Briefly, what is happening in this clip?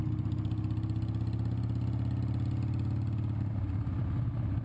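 Motorcycle engine running steadily under way, heard from the bike itself. Its note rises and falls gently a few times as the speed changes.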